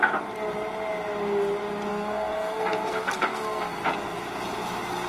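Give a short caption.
Hitachi EX120 hydraulic excavator's diesel engine running under load as it digs and swings dirt, its pitch rising and falling with the work.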